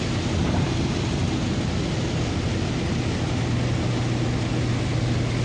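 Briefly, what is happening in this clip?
Steady drone of a vehicle driving on a rain-soaked highway, heard from inside the cab: a constant low engine hum under an even hiss of rain and tyres on the wet road.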